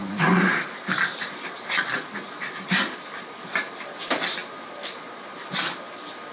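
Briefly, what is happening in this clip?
Two corgis play-wrestling.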